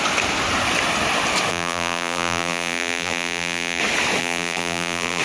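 Steady rush of a stream running over rocks, with a few short, sharp clicks of footsteps on the loose river stones.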